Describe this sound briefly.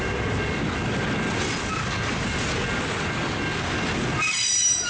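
A CSX intermodal freight train's container cars roll through a level crossing: a steady rumble of wheels on the rails, with brief high wheel squeals several times and two short dips in loudness. The crossing's mechanical bells ring on steadily underneath.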